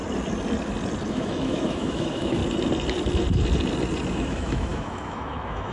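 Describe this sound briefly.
Hornby Peckett model tank locomotive running along the track, a low rumble of its motor and wheels on the rails.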